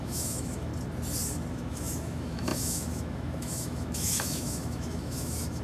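Spatula scraping and stirring dry bath bomb powder in a stainless steel stand-mixer bowl: soft hissy swishes about once a second, with a couple of faint ticks against the bowl.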